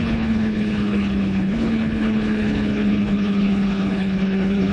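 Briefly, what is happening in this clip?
2017 BMW S1000RR inline-four engine through an Akrapovic exhaust, heard on board at track speed. Its pitch rises and falls.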